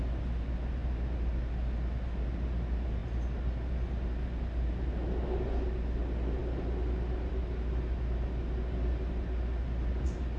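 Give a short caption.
Electric commuter train running across a steel truss railway bridge, with a steady low rumble from the wheels and running gear.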